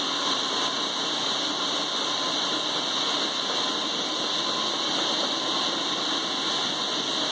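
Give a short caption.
Teknoway T100 direct warping machine running, winding a sheet of yarn onto its beam: a steady mechanical hiss with a faint high whine, unchanging in level.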